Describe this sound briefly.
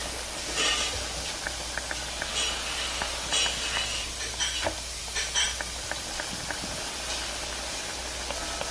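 Noodles being stir-fried in a wok over a high-flame gas wok burner: a steady sizzling hiss with frequent clicks and clanks of metal utensils scraping and striking the wok.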